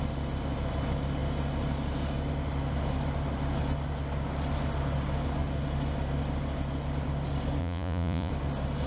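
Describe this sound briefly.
A 1989 Ford L9000 truck's Cummins L10 10-litre inline-six turbo diesel idling steadily.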